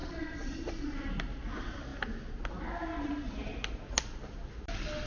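A distant voice talking in short phrases over a low steady hum, with scattered faint clicks and one sharp click about four seconds in.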